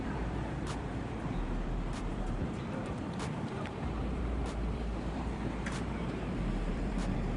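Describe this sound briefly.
Outdoor city ambience.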